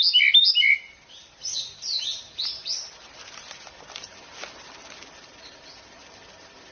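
Ryukyu robin singing: a loud, rapid run of clear notes lasting about a second and a half, then a fainter run of similar notes about a second later.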